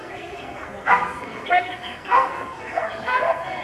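Dog barking about five times in short, sharp calls, roughly a second apart, while running an agility course.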